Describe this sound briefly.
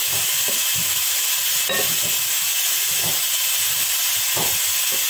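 Lettuce leaves being torn and handled by gloved hands over a ceramic plate, faint crackles over a steady hiss.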